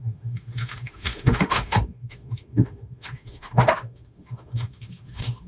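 A run of irregular sharp clicks and taps, a dozen or so over about five seconds, from things being handled at a desk.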